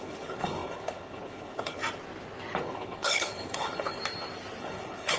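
Steel spoon scraping and clinking against the side of a metal pot as cooked rice is turned over, with a few sharp knocks. The loudest knocks come about three and five seconds in, each leaving a brief metallic ring.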